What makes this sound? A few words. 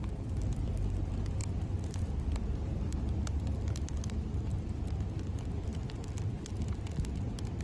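fire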